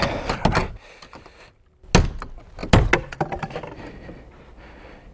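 Claw hammer striking a padlock and its hasp on a wooden shed door: a run of sharp blows, then a second run, until the lock is broken off.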